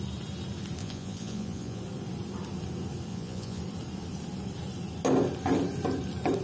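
Chopped garlic and mustard seeds sizzling steadily in hot oil in a nonstick frying pan for a tadka. About five seconds in, a spoon starts stirring, scraping and knocking against the pan in quick strokes.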